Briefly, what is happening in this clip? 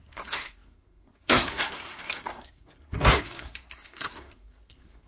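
Samsung CRT television being smashed by repeated blows from a heavy wooden block.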